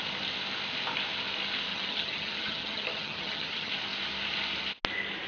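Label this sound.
frying fish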